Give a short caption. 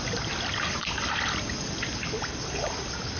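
Shallow stream water splashing and trickling as hands scoop and rinse in it, over the stream's steady flow.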